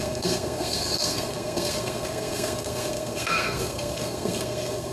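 Perforated metal spoon stirring and tossing cooked rice in a stainless steel kadai, with soft scraping and a few light clicks. About three and a half seconds in, the spoon strikes the pan with a sharp clang that rings briefly. A faint steady hum runs underneath.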